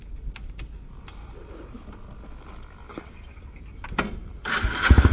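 Kawasaki Estrella's single-cylinder four-stroke engine idling quietly, with a short click about four seconds in. About five seconds in, the exhaust beat grows much louder into a fast, even run of pulses as the bike sets off.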